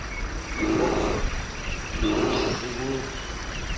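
Fantasy forest-grove ambience: two deep, bear-like growling calls, one about a second in and one just past the middle, with small bird chirps above them.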